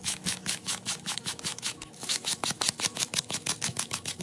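Folded sandpaper rubbed quickly back and forth along the edge of a stitched vegetable-tanned leather sheath: a fast, even scratching of about six strokes a second, smoothing the edge ahead of burnishing.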